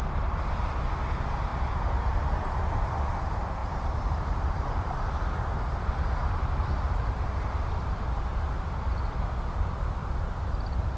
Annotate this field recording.
Traffic rumble, crows, kids playing in the distance, and an hourly public address message that asks people to obey park rules: no golf, RC cars or aircraft, fireworks, unleashed dogs, fires, littering, or other activities that may disturb people. The same recorded message dominates the sonic environment of the park (Japanese name: 野洲川立入河川公園).